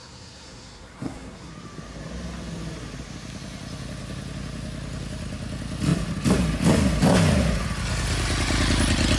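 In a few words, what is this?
motorcycle exhaust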